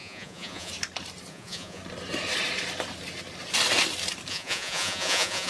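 Close-miked chewing of tacos, a crackly mouth-and-food noise with many small clicks, growing louder about two and a half to three and a half seconds in.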